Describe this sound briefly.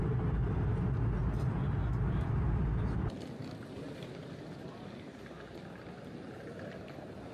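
Steady low drone of an airliner cabin in flight: engine and air-conditioning noise.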